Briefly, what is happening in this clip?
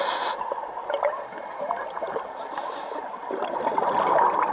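Scuba regulator breathing heard underwater.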